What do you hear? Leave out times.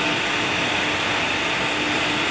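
Table saw cutting a sheet of King Color Core, a three-layer HDPE plastic, with a high whine over the steady noise.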